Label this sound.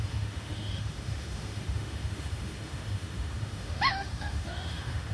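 cat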